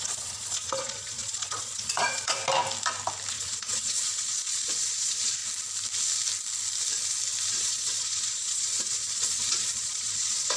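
Sliced onions frying in hot oil in a wok, sizzling with a steady high hiss as they are stirred, with scattered short scrapes and clicks of the stirring.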